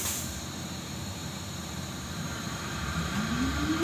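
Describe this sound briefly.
Solaris Trolino 12 trolleybus's electric traction drive, heard from inside the cabin over a steady low rumble.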